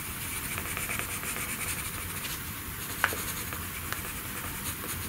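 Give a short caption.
Coloured pencil shading lightly on paper: a faint, steady scratching.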